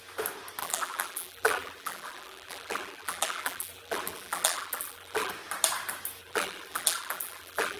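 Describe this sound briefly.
Table tennis balls clicking in a steady, quick rhythm: fed by a ball robot, bouncing on the table and struck with brushed forehand topspin strokes, over and over. A faint low hum runs underneath.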